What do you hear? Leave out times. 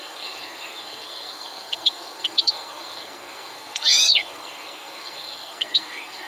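European goldfinch calling: scattered short, high chirps and twitters.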